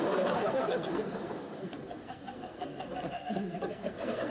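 Theatre audience laughing, loudest at first and then thinning to scattered laughs.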